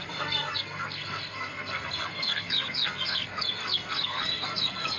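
A brood of ten-day-old chicks peeping all together, a steady stream of many short, falling cheeps overlapping one another.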